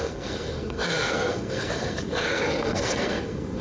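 A person breathing hard, out of breath after a long uphill climb: about four loud breaths, roughly one every second and a half.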